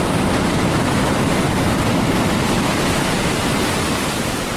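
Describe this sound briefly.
Ocean surf.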